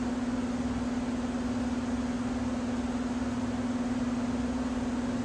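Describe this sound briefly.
Steady mechanical hum at one low pitch.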